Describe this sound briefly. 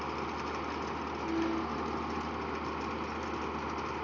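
John Deere 6930 tractor's six-cylinder diesel engine running steadily under load while pulling a Claas four-rotor rake through the field.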